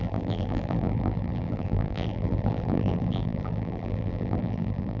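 Running noise inside a JR Kyushu 811 series electric train's motor car at speed: a steady rumble of wheels on rail, with a few sharp clicks as the wheels pass over the track.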